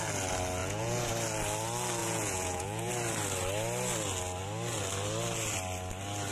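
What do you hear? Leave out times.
Ryobi MX143R backpack brush cutter's 41.5 cc engine running at high speed, its nylon line cutting tall grass and weeds.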